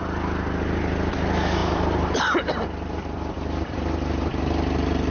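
Toyota pickup's engine running steadily at low revs in low-range first gear as the truck crawls over rocks without throttle. A short higher-pitched sound comes about two seconds in.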